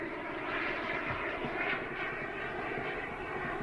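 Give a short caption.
Kingtech K85 G4 turbine of a 1.8 m Hangar9 MB-339 model jet in flight: a steady turbine whoosh that swells and fades as the jet moves around the sky.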